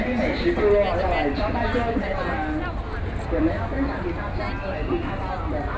中山美術公園, Taipei City - Walking through the park
First Full Moon Festival, Traffic Sound, A lot of tourists
Please turn up the volume
Binaural recordings, Zoom H4n+ Soundman OKM II